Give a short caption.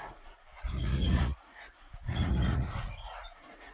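Playmobil electric toy train running on its track.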